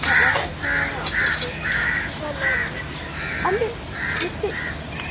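Crows cawing: a quick run of harsh caws, then two more a little later, with an occasional light clink of cutlery on dishes.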